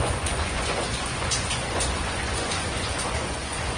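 Steady rain falling, with scattered single drops tapping sharply on a nearby surface.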